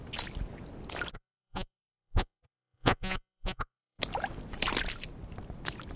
Water splashes from child stamping in puddle
Unprocessed audio recorded with a Tascam DR-22WL with a Rycote softie of 6 year old splashing through a shallow puddle in boots.